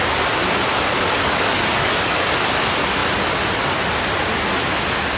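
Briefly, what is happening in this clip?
Steady rush of water falling down the walls of a 9/11 Memorial reflecting pool, an even, unbroken hiss.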